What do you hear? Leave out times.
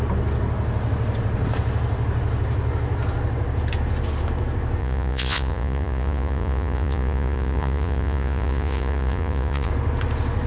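A truck engine idles steadily under the metallic clinking and rattling of tow chains and wheel-lift hardware being handled.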